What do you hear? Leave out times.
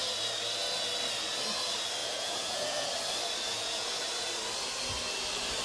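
Parrot AR.Drone quadcopter's four electric motors and propellers whirring steadily in flight, the whine wavering up and down in pitch as the motors change speed to steer and hold the drone.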